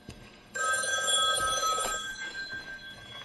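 Landline desk telephone's bell ringing once for just over a second, about half a second in, then dying away. A couple of faint knocks come before it.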